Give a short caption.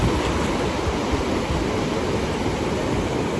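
Ocean surf: small waves breaking and washing up over wet sand, a steady rush of water.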